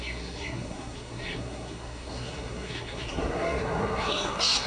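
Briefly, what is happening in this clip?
Assorted Australian birds chirping and calling, with chickens clucking in the background and a low steady hum underneath. Short chirps come in scattered runs.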